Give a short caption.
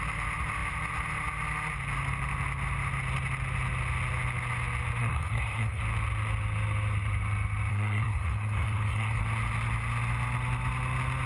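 Yamaha R1 inline-four sport-bike engine heard onboard while cruising, its note rising and falling gently with the throttle.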